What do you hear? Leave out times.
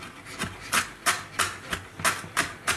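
Chef's knife chopping fresh herbs on a wooden cutting board.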